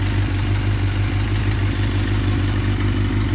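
Suzuki GSX-R1000 K1's inline-four engine idling steadily.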